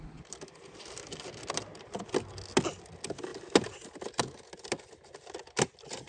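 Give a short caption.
Irregular sharp clicks and knocks of Toyota Prius plastic dashboard trim being handled and pried loose around the centre console and navigation unit.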